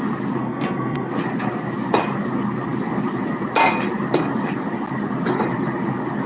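Metal fork clinking against glass and ceramic dishes while eating, a handful of separate clinks with the sharpest about three and a half seconds in, over a steady low hum.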